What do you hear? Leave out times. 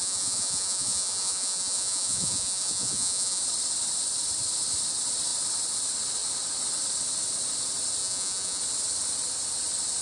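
Steady, high-pitched drone of insects, an unbroken shrill hiss that does not change.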